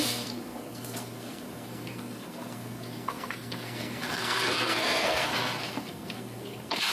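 Food sizzling faintly in a frying pan, the hiss swelling for about a second near the middle, over a low steady hum. A couple of sharp clicks near the end.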